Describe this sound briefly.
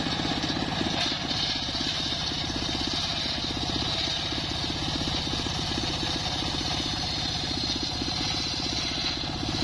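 Homemade circular saw bench running loud and steady, its large blade ripping a mahogany beam lengthwise with a high whine over a motor drone.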